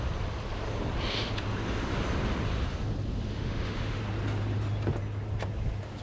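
Nissan Titan pickup's V8 engine idling with a steady low hum that grows stronger as the truck is reached, with wind buffeting the microphone.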